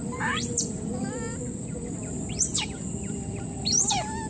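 High-pitched animal calls: three sharp, steeply rising calls and a few fainter short ones, over a steady high-pitched drone and a constant low outdoor rumble.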